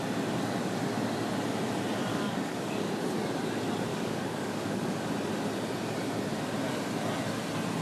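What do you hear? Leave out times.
Steady drone of a single-engine propeller aircraft's engine and propeller, heard inside the cabin.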